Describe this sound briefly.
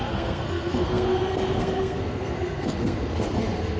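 JR E231 series 900 electric train pulling out of a station: a whine rises slowly in pitch over a steady rumble as it speeds up, and the wheels click over the rail joints as the cars pass.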